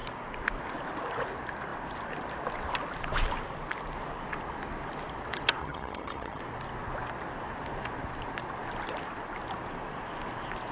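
Steady rush of river water around a kayak, with scattered sharp clicks and knocks; the loudest click is about three and a half seconds in.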